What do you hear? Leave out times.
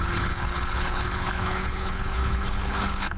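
Opel Corsa OPC's 1.6-litre turbocharged four-cylinder exhaust, fitted with the Nürburgring exhaust, heard right at the tailpipe under hard acceleration on track. The note climbs steadily in pitch through each gear and drops sharply at each upshift, several times over.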